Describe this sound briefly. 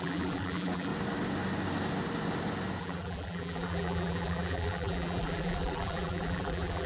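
Kubota DC-70 rice combine harvester running steadily with its diesel engine's low hum.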